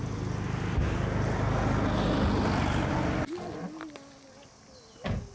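Road vehicle noise: a steady low engine hum under a rushing noise that swells about one and a half to two and a half seconds in, then cuts off suddenly. A quieter stretch follows, with a single sharp knock near the end.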